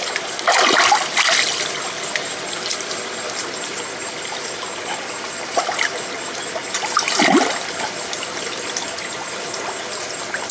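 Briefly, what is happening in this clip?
Hands splashing and sloshing in shallow, muddy stream water while groping for fish by hand. It starts with a few separate splashes, settles into a quieter trickling stretch.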